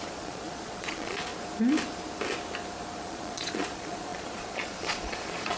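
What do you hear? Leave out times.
Close-miked chewing of pizza crust spread with Nutella and topped with strawberries.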